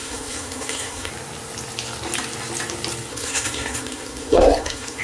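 Chicken pieces sizzling steadily in hot oil in a kadai as they are scooped out with a wire spider strainer, fully fried. One loud knock about four and a half seconds in.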